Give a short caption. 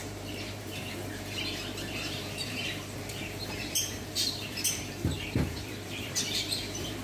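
Short bird chirps and squawks scattered throughout over a steady low hum.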